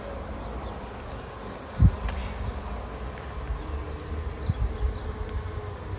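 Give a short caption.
Insects buzzing as they forage at a flowering bottlebrush (Callistemon) shrub: a faint steady hum that grows and fades as they fly about.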